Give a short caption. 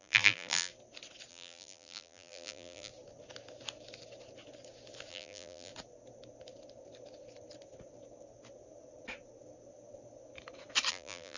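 Glossy slime being worked by hand: scattered sticky clicks and pops, with stretches of dense crackling and tearing as it is stretched and pressed, over a faint steady hum.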